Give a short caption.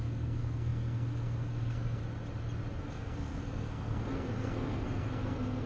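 Snow-plow truck's engine and running noise heard from inside the cab while driving: a steady low drone.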